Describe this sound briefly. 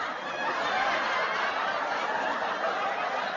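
Crowd laughter.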